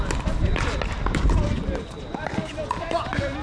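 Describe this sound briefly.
Pickleball paddles hitting a plastic ball, with the ball bouncing on the hard court: frequent sharp pops, many of them overlapping from several courts at once, over the chatter of players' voices.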